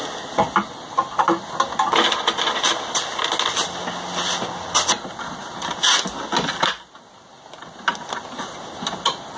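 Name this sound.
hose clamp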